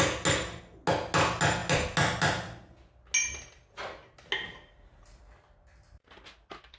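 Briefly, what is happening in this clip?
Hammer striking a cold chisel to bend a tab of the front sprocket retaining washer flat over the sprocket nut: two quick runs of sharp taps, about a dozen in all.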